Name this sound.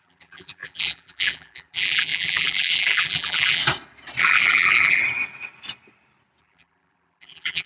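plastic bag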